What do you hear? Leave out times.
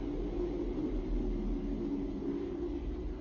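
A loud, steady low drone with a deep rumble underneath and a wavering hum above it.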